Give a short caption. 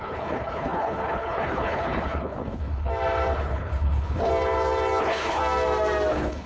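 Freight locomotive horn sounding a long, a short and a long blast, the chord of several notes over a low rumble.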